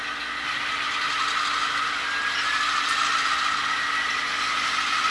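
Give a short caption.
Sound-equipped HO scale model diesel locomotives throttling up from idle: the engine sound builds and rises slightly in pitch, spooling up before the simulated air brakes are released for departure.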